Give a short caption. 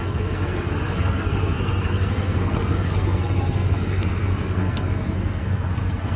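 2017 Toyota Tundra's V8 idling with a steady low hum; the owner calls it quiet.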